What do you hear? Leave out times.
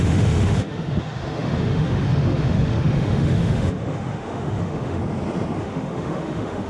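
Water gushing through opened lock paddles into a canal lock chamber as the lock fills: a steady rushing of churning water.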